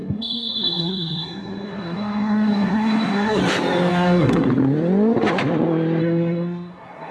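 Ford Fiesta R5 rally car engines at high revs at speed. The pitch drops sharply and climbs again as the cars brake, change gear and pull out of corners, with a few sharp bangs.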